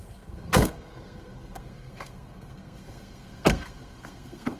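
Two car doors of a 2004 GMC Yukon Denali slamming shut about three seconds apart, followed by a lighter click near the end.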